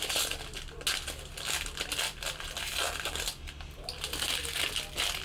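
Crinkling of a plastic trading-card pack wrapper being pulled open and peeled off by hand, in a run of uneven rustles and crackles.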